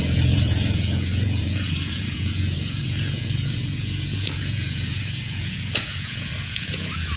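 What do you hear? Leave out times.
Mother cat purring steadily as she nursess her kittens, a low, even, pulsing rumble that eases slowly.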